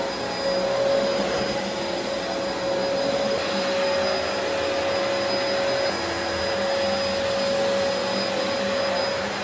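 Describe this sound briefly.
Dyson DC04 upright vacuum cleaner running over a carpet rug.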